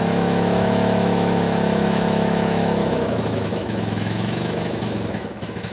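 1976 Honda CB360's air-cooled parallel-twin engine running on its first start-up; a little past halfway the revs drop to a lower, uneven idle, then the engine stumbles and dies near the end.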